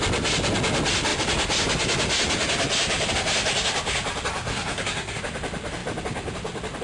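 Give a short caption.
BR Standard Class 8 Pacific steam locomotive No. 71000 'Duke of Gloucester' passing at speed.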